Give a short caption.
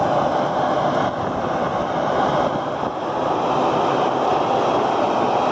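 Evoquip Bison 280 tracked jaw crusher running.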